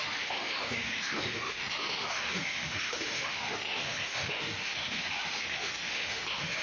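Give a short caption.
Heavy rain and hail falling hard: a dense, steady hiss thick with the sharp ticks of hailstones striking the ground and vehicles.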